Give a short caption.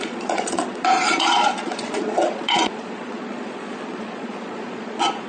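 A spatula stirring thick sambar in a pressure-cooker pot, knocking and scraping against the pot's sides.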